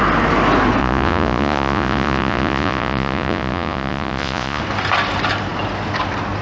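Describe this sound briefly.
Komatsu high-reach demolition excavator running steadily while its hydraulic crusher jaws bite into a brick wall.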